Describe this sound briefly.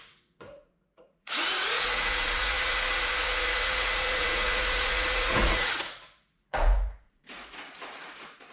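DeWalt cordless drill boring through thin sheet metal in two runs.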